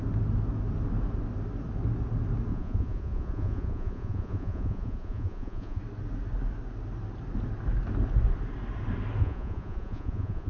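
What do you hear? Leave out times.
A 2015 Hyundai i20 driving, heard from the dashcam inside the cabin: a steady low rumble of road and engine noise.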